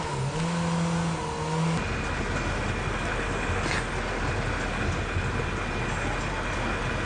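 The Watersports Car boat's engine and jet drive running at a steady pitch that dips briefly once. About two seconds in, the sound changes abruptly to an even rushing noise over a low rumble.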